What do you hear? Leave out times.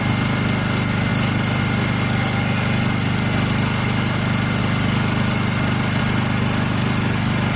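Honda EU2000i inverter generator's single-cylinder four-stroke engine running at a steady even hum with Eco Throttle on and no load.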